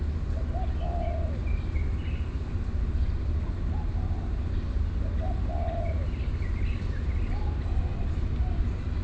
Dayong Rd., Yancheng Dist. - Pigeon
Birds singing（Pigeon, At the intersection, Sound distant fishing, People walking in the morning, Bicycle
Kaohsiung City, Taiwan, 14 May 2014, 06:34